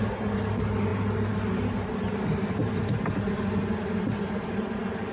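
Honeybees in an open top bar hive humming steadily, the colony rowdy, with a few light knocks from the wooden top bars being handled, the sharpest a little over two and a half seconds in.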